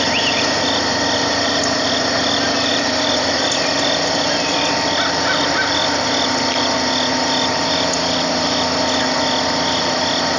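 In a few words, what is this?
insects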